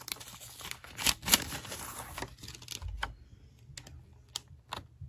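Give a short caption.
Clear cellophane packaging around a sheet of epoxy stickers being handled.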